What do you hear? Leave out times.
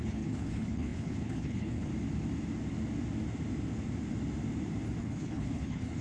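Cabin noise of a Boeing 777-300ER on the ground: a steady low rumble from its GE90 engines at low thrust, heard through the fuselage.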